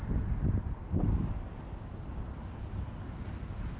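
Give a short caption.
Wind buffeting the microphone: a steady low rumble.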